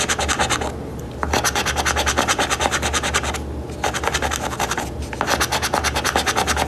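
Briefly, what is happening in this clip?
A coin scratching the coating off a paper scratch-off lottery ticket in rapid strokes.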